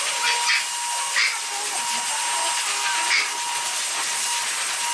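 High-velocity pet dryer blasting air into a wet standard poodle's coat: a steady rush of air with a constant whine, briefly louder a few times as the nozzle moves.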